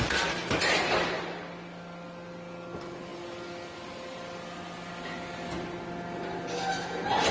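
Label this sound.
scrap shear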